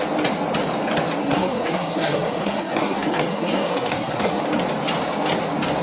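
Motorized treadmill running with a steady hum, a man's footfalls on the moving belt giving a regular patter of clicks, two or three a second, along with typing on a laptop keyboard.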